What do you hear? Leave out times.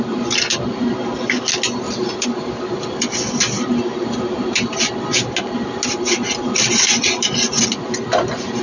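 Thin metal dowsing rods and copper tube sleeves clicking and clinking against each other as they are handled and fitted together: an irregular scatter of sharp ticks.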